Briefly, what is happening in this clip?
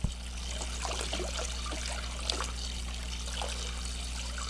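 Water trickling steadily in a shallow stone-lined stream, over a steady low hum, with a few sharp splashes or clicks.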